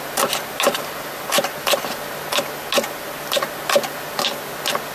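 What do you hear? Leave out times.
Chef's knife chopping on a wooden cutting board.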